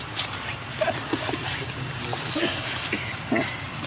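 Long-tailed macaques giving a series of short calls, the loudest near the end.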